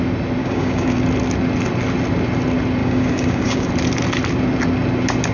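Gloved hands handling a plastic-packaged garden decoration pick: light crackling and rustling with a few sharp clicks, over a steady low hum.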